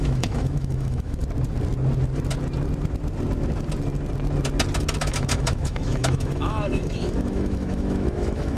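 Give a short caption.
Rally car's engine heard from inside the cabin, driven hard on a snowy special stage, its revs rising and falling repeatedly through the gears over steady road and snow noise.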